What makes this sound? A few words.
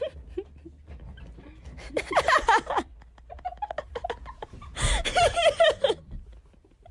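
laughter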